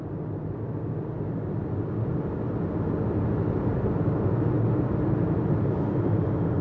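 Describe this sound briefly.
Steady road and engine rumble heard inside a moving car's cabin.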